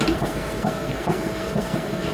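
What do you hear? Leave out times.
Scattered small clicks and taps of a screwdriver and wire ends being worked at the terminal screws of a well pressure switch, over a faint steady hum.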